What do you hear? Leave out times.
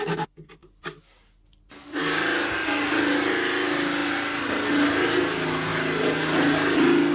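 A drill with a rotary sanding disc sanding a wooden vessel as it spins on the lathe: a steady hiss of abrasive on wood over a wavering motor whine.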